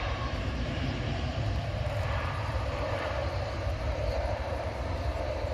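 Jet airliner's engines running on the runway, a steady distant rumble that grows a little stronger about halfway in, under heavy wind buffeting the microphone.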